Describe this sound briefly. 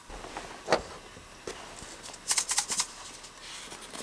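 Cooking things handled over a heater-top pot of ramen.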